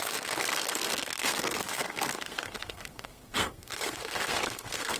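A plastic snack bag of Flaming Hot Cheetos crinkling and crackling as it is handled, dense for the first two and a half seconds, then quieter rustling.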